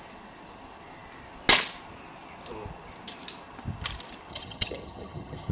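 A single sharp rifle shot at a target about one and a half seconds in, followed by a few faint clicks.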